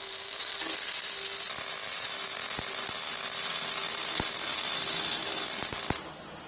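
Wire-feed welding arc crackling and hissing steadily as a bracket is welded onto a steel go-kart frame, with a few sharp pops. The arc cuts off suddenly about two-thirds of the way through.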